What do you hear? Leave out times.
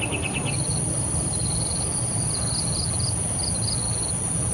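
Insects buzzing steadily at a high pitch, with short quick chirping trills over them and a low rumble underneath.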